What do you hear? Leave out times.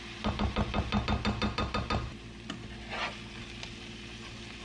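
Spinach and tomatoes sizzling in a nonstick frying pan as a plastic slotted spatula stirs them.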